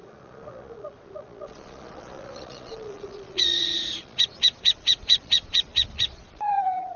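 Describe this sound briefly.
A string of owl calls. A faint wavering whistle comes first.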